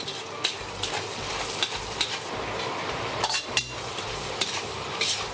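Shrimp stir-frying in a metal wok: a steady sizzle, with a metal ladle scraping and clanking against the wok again and again as it tosses them.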